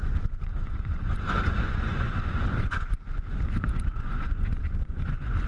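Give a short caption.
Goliath roller coaster train running at speed along its track: heavy wind rumble on the microphone, a steady high whine running throughout, and scattered short rattles and clatters.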